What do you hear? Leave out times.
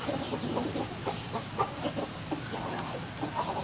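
Chickens clucking in short, scattered, irregular calls.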